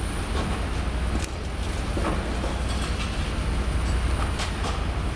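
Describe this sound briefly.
Hydraulic excavator running steadily while its arm tears at brick masonry, with irregular crunches, knocks and clatter of brick and rubble breaking and falling.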